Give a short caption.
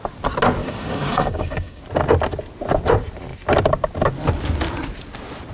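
Irregular clicks, taps and scrapes of a screwdriver driving Phillips screws into a plastic lower steering column cover, with a few sharper clicks standing out.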